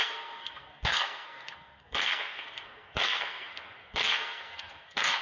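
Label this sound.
gunshot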